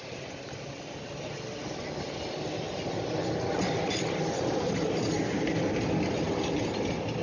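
Tram running along its rails past the microphone. The rumble of wheels on track builds from about two and a half seconds in and is loudest in the second half, with a couple of sharp clacks about three and a half seconds in.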